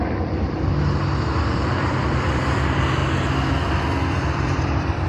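A steady engine rumble with a rushing noise over it, building about halfway through and easing near the end.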